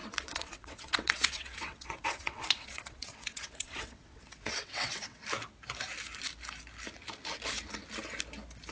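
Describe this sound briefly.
Origami paper rustling and crinkling as it is folded and tucked into place by hand.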